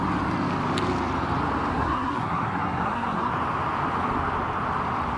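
Steady rushing of wind and water along a rocky shoreline, with a low rumble underneath.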